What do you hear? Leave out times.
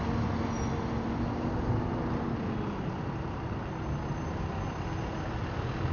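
City street traffic: a steady wash of road noise with vehicle engines.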